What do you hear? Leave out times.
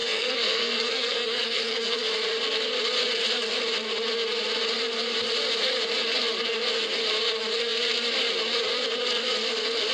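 Many honeybees buzzing around their hive: a steady, unbroken hum on one low pitch with a hiss above it.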